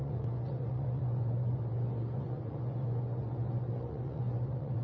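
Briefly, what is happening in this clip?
A steady, loud, low mechanical hum that does not change.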